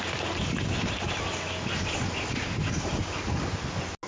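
Outdoor ambience: a steady faint hiss with many small scattered clicks, taps and rustles.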